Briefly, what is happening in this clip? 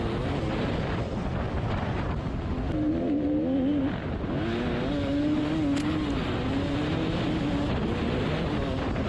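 Yamaha YZ250 two-stroke dirt bike engine under way on a trail, its revs rising and falling over and over as the throttle is worked through the ride.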